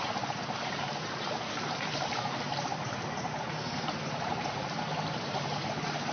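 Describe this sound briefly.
Steady rushing outdoor background noise, with faint short high chirps scattered through it.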